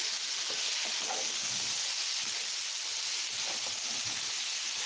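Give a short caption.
Freshly added diced tomatoes sizzling as they fry in hot fat with chicken, bacon and sausage in a large metal pot, with a steady hiss. A metal spoon stirs them, giving scattered scrapes and clicks against the pot.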